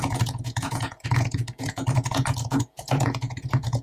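Fast typing on a computer keyboard, a dense run of keystroke clicks broken by short pauses about a second in and again just before three seconds.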